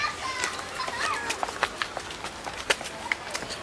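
Children's high voices calling and chattering in the background, mostly in the first second and a half, with scattered sharp taps throughout.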